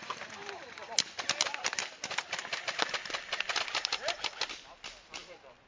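Airsoft guns firing, a dense, irregular run of sharp snapping shots several a second, with voices among them. The loudest shot comes just over half a second in, and the firing fades out near the end.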